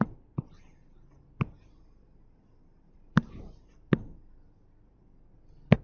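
About six sharp, irregularly spaced taps of a stylus pen on a tablet screen, with a faint scratch of the pen tip between some of them.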